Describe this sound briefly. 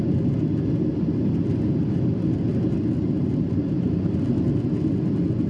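Airliner cabin noise during landing.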